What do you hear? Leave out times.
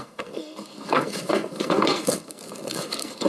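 Toy packaging of cardboard and plastic crinkling and rustling as it is pulled open by hand.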